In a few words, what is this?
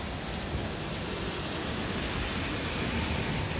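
rain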